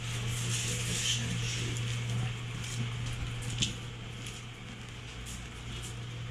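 Whippet puppies' paws and claws pattering and clicking on a tile floor as they scamper, with a few sharper clicks, one near the middle, over a steady low hum.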